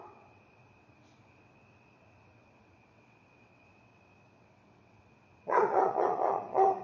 Dog bark, Open window, Human movements, -23LUFS
Recorded in Budapest (Hungary) with a Zoom H1.
ambience, animal, bark, barking, cricket, distant, dog, field-recording, growl, growling, human, movement, night, rumble, sigh, talk, traffic, window